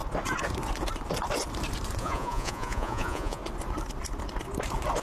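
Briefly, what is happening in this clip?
Close-miked eating sounds: wet chewing and lip smacking with many quick mouth clicks, running on without a break.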